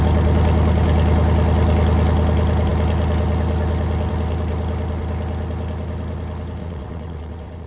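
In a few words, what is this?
aircraft engine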